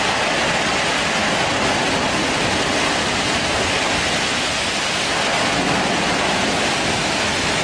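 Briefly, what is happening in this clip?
Fire on a burning drilling rig: a loud, steady rushing noise that never lets up.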